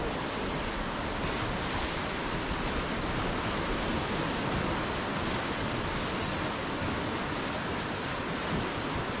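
Loud, steady rush of river water with no break.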